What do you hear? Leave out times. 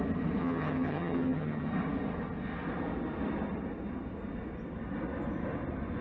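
Twin turbofan engines of a Boeing 767 freighter at climb power passing overhead after takeoff.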